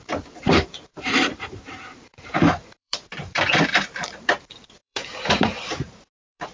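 Irregular clicks, knocks and short rustles, as of handling things at a desk, picked up by a video-call microphone that cuts out to silence between them; the sharpest knock comes about half a second in.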